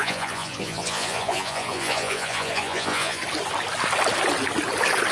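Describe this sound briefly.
Floodwater sloshing and trickling around the legs of people wading through it, with scattered small splashes.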